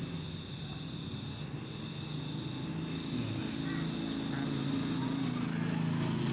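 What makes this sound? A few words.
insect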